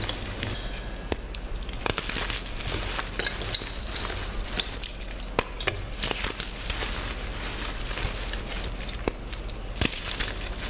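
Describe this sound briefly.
Bare hands crushing and squeezing blocks of reformed gym chalk into powder: a dense, steady crunching and crackling made of many small clicks.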